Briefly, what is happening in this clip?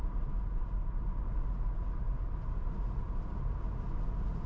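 Car driving along a road, heard from inside the car: steady low engine and road rumble, with a thin steady whine throughout.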